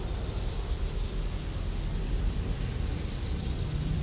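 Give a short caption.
Gas burner flame under a large steel wok, a steady low rumble with a hiss, and a light sizzle from a lump of fat melting in the pan.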